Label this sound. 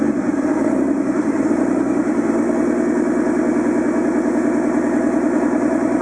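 car engine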